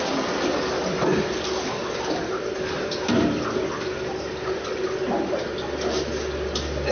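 Moromi (fermenting sake mash) pouring and splashing from a stainless steel pail into a hanging cloth sake bag, with a few sharp metal knocks from the pail, the loudest about three seconds in, over a faint steady hum.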